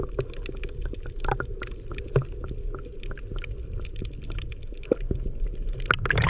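Underwater sound picked up by a camera held below the surface: a steady muffled rumble of water dotted with many short sharp clicks and crackles.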